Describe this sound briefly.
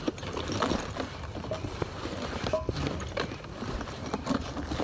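Footsteps of a hiker climbing a rocky mountain trail: irregular scuffs and knocks.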